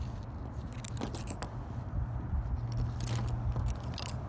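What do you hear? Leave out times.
Metal enamel pins on a fabric lanyard clinking and jangling as it is handled, in scattered short clicks.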